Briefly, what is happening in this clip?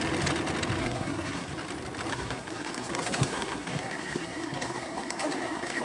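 Aostirmotor S17 e-bike under way: a steady, machine-like whir from the electric motor and drivetrain over tyre and road noise. A few sharp knocks cut through.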